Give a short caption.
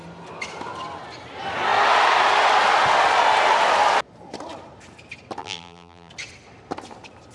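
Tennis rallies on a hard court: a string of sharp pocks as racquets strike the ball and it bounces.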